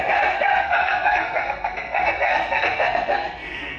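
A woman laughing: a long run of quick laugh pulses that trails off near the end.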